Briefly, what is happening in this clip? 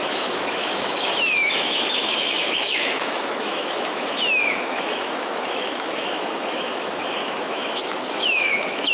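Forest birds singing: fast trilled phrases.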